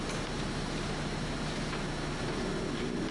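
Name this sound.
keyboard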